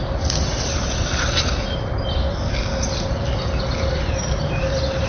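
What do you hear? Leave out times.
Outdoor ambience of birds chirping over a low steady rumble and a faint steady hum.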